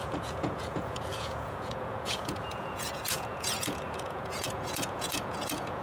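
Ramrod being worked down the barrel of a Thompson Center Hawken muzzleloader, seating a patched round ball on the powder charge. A few faint taps at first, then a run of about eight sharp clicks in the second half as the ball is driven home.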